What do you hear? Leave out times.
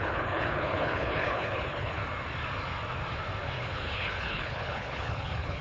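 Jet airliner engines running, a steady rushing noise with a thin whining tone through it.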